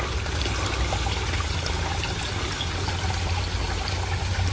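Steady trickle of running water in a wash, with a low rumble underneath.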